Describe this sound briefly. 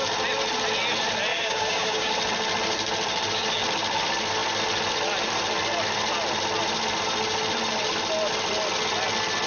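Melco embroidery machine running steadily as it stitches lettering onto fabric, with warbling voice-like sounds mixed over it.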